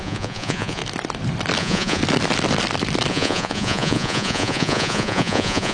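Typhoon wind gusting hard and buffeting the microphone with a rough, crackling rush, with rain falling; the gust strengthens about one and a half seconds in.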